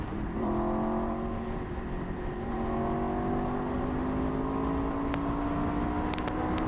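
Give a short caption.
Aprilia RSV4 RR's 999 cc V4 engine pulling hard under acceleration.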